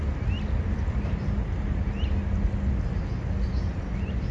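A bird chirping outdoors: short rising notes repeated roughly once a second, over a steady low background hum.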